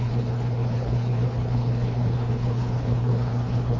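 Steady low hum over an even hiss, with no separate events: the room's background noise.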